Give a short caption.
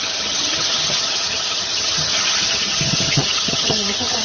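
Fish pieces frying in hot oil in a steel kadai over a wood fire: a steady sizzling hiss that swells up several times, each time a fresh piece goes into the oil.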